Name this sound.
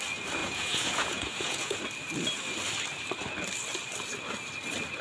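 water buffalo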